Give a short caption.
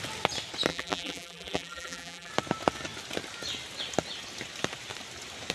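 Steady rain falling on wet leaf litter and tree roots.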